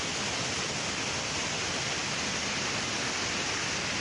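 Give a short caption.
Muddy floodwater rushing in a steady roar from a stream and waterfall swollen by heavy rain.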